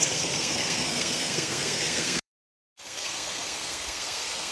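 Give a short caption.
A small mountain stream running over rocks, a steady wash of water.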